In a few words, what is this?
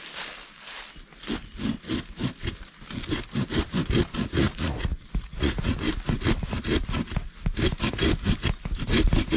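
hand saw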